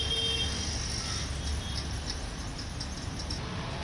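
Steady street noise with a low rumble of vehicle traffic, and a short steady tone in the first half-second.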